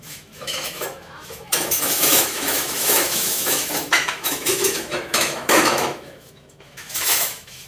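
Dishes and cutlery clinking and clattering, with a busier run of clatter in the middle whose loudest knock comes about five seconds in.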